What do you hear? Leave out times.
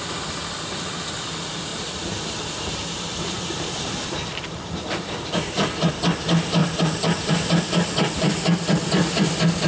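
GWR 57xx-class pannier tank steam locomotive 5764 working under power.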